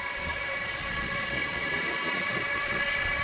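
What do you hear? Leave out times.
Siemens Vectron electric locomotive drawing a long train of loaded coal-briquette wagons, approaching and passing. A steady whine of several high tones rises slightly in pitch over a rumble of wheels and grows louder as the train nears.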